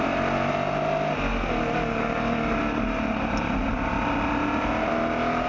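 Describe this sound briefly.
Open-wheel race car's engine at racing speed, heard from on board.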